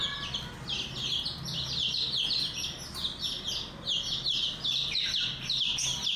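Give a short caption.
Several few-days-old chicks peeping.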